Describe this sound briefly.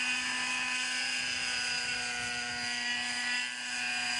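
Radio-controlled scale Hughes 500 helicopter flying.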